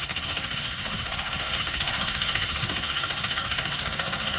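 Quick G3000 two-wheel hand tractor's single-cylinder diesel engine running steadily with a rapid, even chugging beat while it works the soil.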